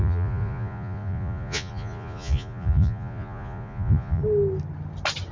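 Double-stack container freight train rolling past very slowly: a low steady rumble with a few sharp clicks and knocks, and one short, slightly falling note about four and a half seconds in.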